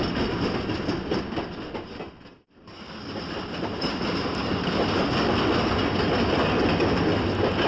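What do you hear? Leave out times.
A Norfolk & Western Y-class 2-8-8-2 steam locomotive and its train running, a dense rumble with wheel clatter on the rails.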